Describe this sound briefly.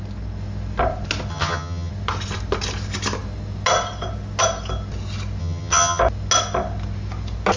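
Utensils clinking, knocking and scraping against a bowl while banana bread ingredients are mixed.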